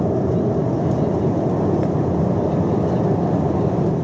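Steady low rumble of cabin noise inside a Boeing 777-200ER airliner, with no distinct events.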